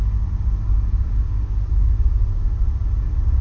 Sirutėnai, Lithuania, in a concrete tube
old concrete electricity pole lying in a meadow. small mics in it.